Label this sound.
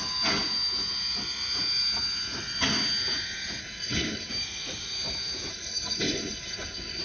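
steam locomotive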